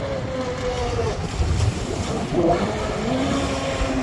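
Electric RC speedboat on a 6S battery running fast across choppy water, its motor whine wavering with throttle and dropping in pitch about three seconds in. Wind rumbles on the microphone underneath.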